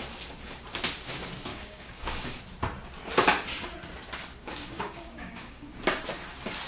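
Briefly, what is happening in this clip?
Hands opening a cardboard hobby box of hockey cards and tearing into and handling its wrapped packs and cards: irregular bursts of rustling and tearing.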